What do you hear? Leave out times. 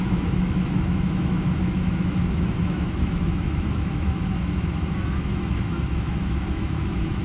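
Steady cabin noise of a Boeing 777-300 taxiing, its jet engines running at low taxi power with a constant rumble and hiss.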